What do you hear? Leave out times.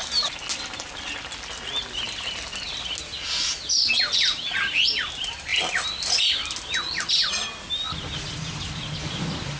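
Birds chirping in many short, quick calls.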